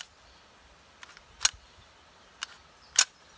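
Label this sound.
door lock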